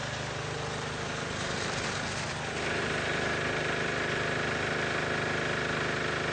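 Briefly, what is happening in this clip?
Fire engine's diesel engine idling steadily. A broad hiss swells and fades a few times over it.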